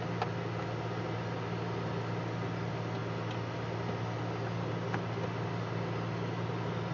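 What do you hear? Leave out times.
A steady low mechanical hum with no change in pitch, and a few faint clicks and taps of plastic steering-column trim being handled and fitted.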